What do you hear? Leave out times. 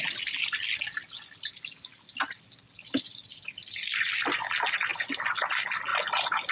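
Wash water trickling and dripping out of the drain tube of an Avalon Bay EcoSpin hand-powered spin washer, with occasional light plastic clicks and knocks as its lid is lifted off and the basket is handled.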